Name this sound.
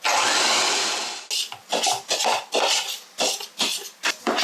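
hand mixer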